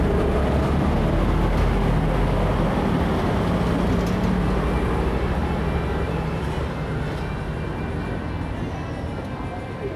碧潭食堂, Xindian Dist., New Taipei City - In front of the restaurant
In front of the restaurant, Traffic Sound
Zoom H2n MS+ XY